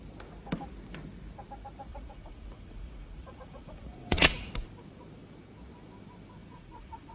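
Hens clucking in quick, even pulses, sparse at first and building toward the end. A single sharp click about halfway through is the loudest sound, with a few fainter clicks near the start.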